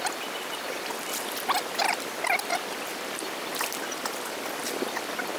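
Pond water sloshing and splashing as people wade chest-deep and haul a fishing net, with scattered small splashes and drips, most of them about one and a half seconds in.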